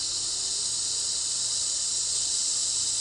Sound effects > Human sounds and actions
AIRHiss-Blue Snowball Microphone, CU Steady, Human Imitation, Looped Nicholas Judy TDC
Steady air hiss. Human imitation. Looped. Comical.
Steady, Human, comical, Blue-brand, air, loop, imitation, hiss, Blue-Snowball